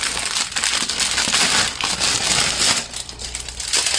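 Small plastic bags of diamond painting drills crinkling and rustling as they are handled, the crinkling thinning to a few scattered crackles about three seconds in.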